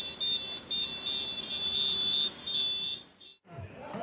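Street traffic noise from a stream of auto-rickshaws: a steady hiss with a high-pitched whine over it, cutting off shortly before the end.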